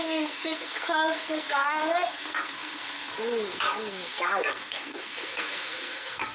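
Diced onion, carrots and bell pepper sizzling in butter and olive oil in a stock pot as a wooden spoon stirs them. A few short pitched sounds that rise and fall come over the sizzle.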